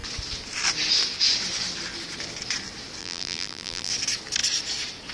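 Paper inserts and packaging from an iPod Touch box being handled, rustling, with a sharp crinkle about half a second in and another near the end.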